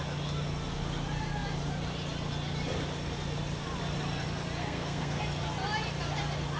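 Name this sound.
street crowd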